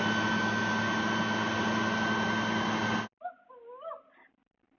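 A leaf blower running at full speed, a loud rush of air with a steady whine, cut off abruptly about three seconds in. A few short, faint sounds with a wavering pitch follow.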